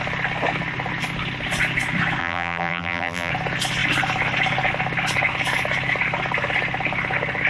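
Portable drum concrete mixer's engine running with a steady hum. Frequent short scrapes and clinks of a hand tool working wet concrete sound over it.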